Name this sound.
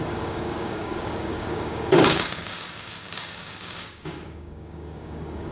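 MIG welder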